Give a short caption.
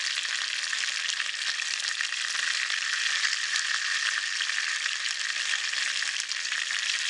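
Chicken head and neck deep-frying in hot oil in a small rectangular pan: a steady, continuous sizzle of bubbling oil.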